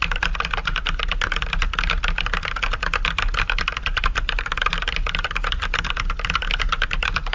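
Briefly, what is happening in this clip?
Continuous normal-speed typing on an Archon AK87 hot-swap mechanical keyboard fitted with unlubed Everglide Red 67g linear switches with switch films and white PBT keycaps: a dense, even stream of keystroke clacks.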